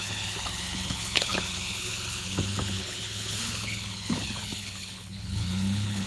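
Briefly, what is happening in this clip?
Lifted Chevrolet Colorado ZR2 pickup's engine running at low revs as the truck crawls slowly over limestone rocks.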